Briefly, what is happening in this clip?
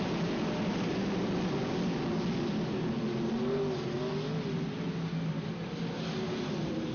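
Sprintcar V8 engines running on the dirt track, their pitch wavering up and down with the throttle.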